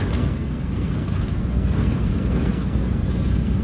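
Steady low rumble of a city bus's engine and tyres, heard from inside the passenger cabin as it drives along.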